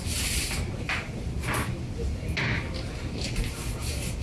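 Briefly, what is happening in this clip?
Paint roller rolling over a wall, a faint rubbing hiss in repeated strokes, with a few light knocks.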